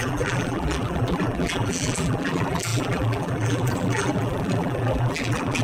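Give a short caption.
A person eating by hand: scattered crisp bites and chewing of raw green vegetables, with wet mouth and lip sounds, as short irregular clicks.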